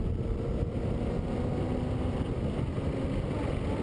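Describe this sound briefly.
2003 Kawasaki ZX-9R's inline-four engine running hard on a race track, its note sliding down and rising again as the throttle is rolled off and opened through the corners, over steady wind noise on the onboard microphone.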